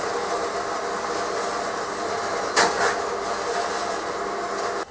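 Band saw running and cutting, heard from a distance: a steady machine drone with a brief louder surge about three seconds in, stopping abruptly just before the end.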